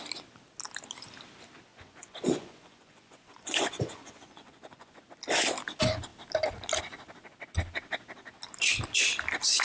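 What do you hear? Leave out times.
A Samoyed crunching dry kibble from a plastic slow-feeder bowl, close to the microphone.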